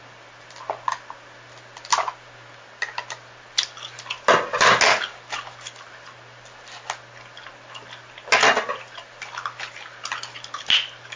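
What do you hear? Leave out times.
Clear plastic wrap on a new eyeshadow palette being snipped with scissors and crinkled as it is peeled off.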